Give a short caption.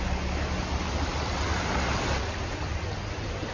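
Car driving through deep floodwater, heard from inside the cabin: a steady low engine and road rumble under a continuous wash and swish of water pushed aside by the car.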